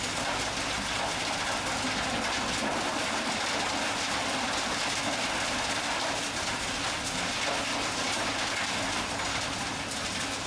Saint-Laurent-du-Pont, France - Cement crusher
In the Perelle Vicat factory near the road, noise of a cement crusher. All cement is coming by trains from the underground mine.